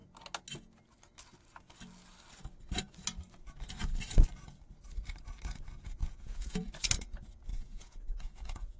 reel to reel tape machine tape and spool handling threading3
machine, spool